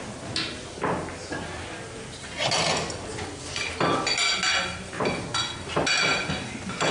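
Hard resin pool balls clacking against one another, about ten sharp clicks at uneven intervals with the loudest about two and a half seconds in. These are typical of the balls being gathered and racked between games.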